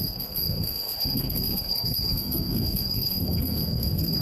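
Small hanging bells jingling and clinking as they sway in a draught, over a low, gusting rumble of wind.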